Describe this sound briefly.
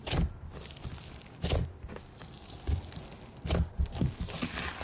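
Fluffy slime being squeezed, stretched and folded by hand, making irregular sticky clicks and crackles, with a few sharper knocks.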